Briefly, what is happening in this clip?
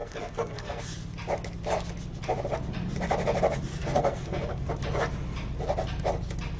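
Pen writing on a spiral notepad on a hard stone counter: short scratchy strokes in irregular bunches as words are written, over a steady low hum.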